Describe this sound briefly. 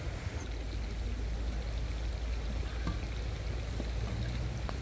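Steady hiss of an open wood fire and outdoor surroundings.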